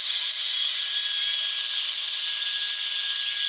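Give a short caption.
Trim router spindle on a homemade CNC router, whining steadily as its bit cuts a profile into plywood, with a dense hiss of cutting and chip noise.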